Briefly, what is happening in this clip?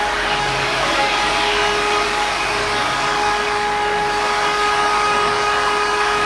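A small motor running steadily, a constant drone with a whine in it.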